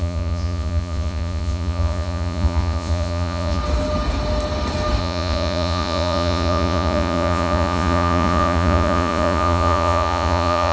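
Renfe class 447 electric multiple unit with a steady electrical whine held at two fixed pitches over a low rumble, growing a little louder in the second half.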